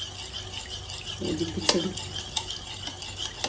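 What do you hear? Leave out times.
Steel spoon stirring watery arrowroot powder (koova podi) in a plate, a soft scraping with a few sharp clinks of the spoon against the plate.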